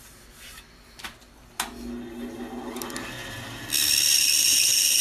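A bandsaw is switched on with a click, and its motor and wheels hum as they come up to speed. About four seconds in, the blade starts cutting into a solid wooden box blank, giving a loud, high-pitched sawing noise.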